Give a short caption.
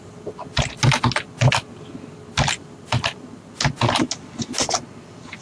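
Computer keyboard typing: quiet key clicks in irregular clusters with short pauses between them.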